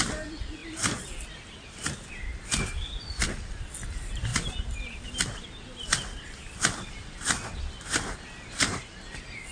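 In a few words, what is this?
shears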